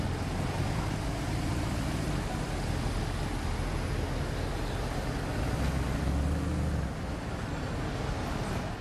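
Mercedes-Benz SLS AMG's 6.2-litre V8 running loud as the car pulls away along the street, loudest about six and a half seconds in and falling off near the end.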